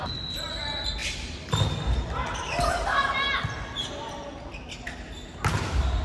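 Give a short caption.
Indoor volleyball being played: sharp hits of the ball against hands and the wooden floor, with players shouting between points. Everything echoes in a large gymnasium.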